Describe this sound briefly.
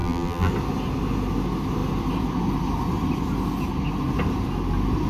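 JCB 3DX backhoe loader's diesel engine running steadily under load as the backhoe arm digs soil and swings it over to a dump truck.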